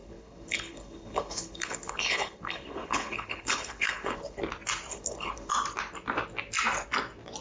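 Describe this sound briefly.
A person chewing rice and tilapia fish curry close to the microphone, with a steady stream of wet smacking clicks and crunches.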